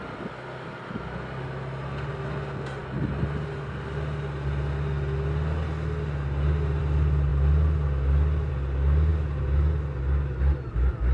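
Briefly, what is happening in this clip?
Engine of a converted tracked rice harvester running under load as it hauls a full load of rice sacks up a dirt track.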